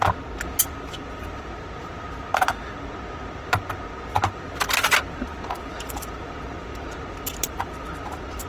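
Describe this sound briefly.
Scattered light metallic clicks and clinks, some in quick little clusters, as the small steel parts of an antique boot pistol's lock and grip are handled and taken apart.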